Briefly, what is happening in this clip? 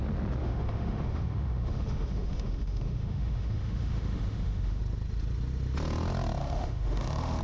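Off-road sidecar motorcycle's engine running hard at speed, its revs rising and falling.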